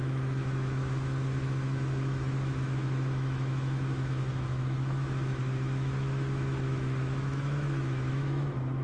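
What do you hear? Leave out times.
Polaris Khaos 850 snowmobile's two-stroke twin engine running at a steady, even speed while the sled rides.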